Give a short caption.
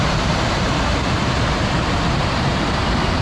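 Small waterfall splashing over rocks into a pool.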